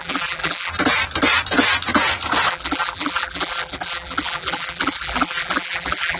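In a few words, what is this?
spray bottle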